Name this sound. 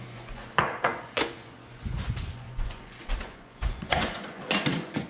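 dishes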